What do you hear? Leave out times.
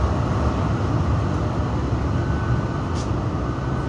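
Inside a Melbourne B2-class tram running between stops: a steady rumble of wheels on rails and running gear.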